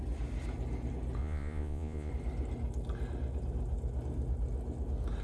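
Small circulating water pump running with a steady low hum, while water drips and drains through a glass sight tube with bubbles rising in it.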